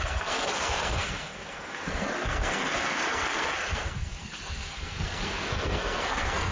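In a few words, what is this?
waves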